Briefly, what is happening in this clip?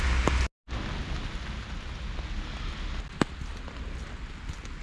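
Wind buffeting an action-camera microphone, a steady rushing noise with a low rumble.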